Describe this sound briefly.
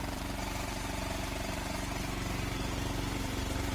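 Briggs & Stratton 5.5 hp single-cylinder engine with a GEET reactor running steadily, its speed shifting.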